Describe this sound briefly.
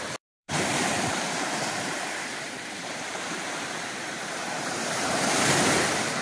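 Small sea waves breaking and washing up onto a sandy beach, swelling and easing in repeated surges.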